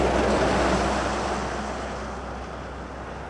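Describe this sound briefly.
Diesel locomotive hauling a container freight train past: a low engine hum.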